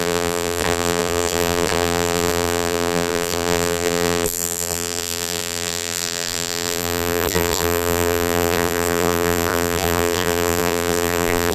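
Battered potato pieces deep-frying in hot oil in a kadai: a steady low sizzle that swells into a louder hiss for a couple of seconds about four seconds in, as another spoonful of batter-coated potato goes into the oil. Light metal clicks of a spoon against the pan come and go, the sharpest just after the hiss fades.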